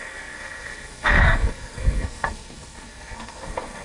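A door being swung shut: a loud scraping swish about a second in, followed by smaller knocks and a click.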